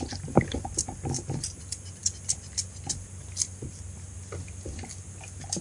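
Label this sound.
water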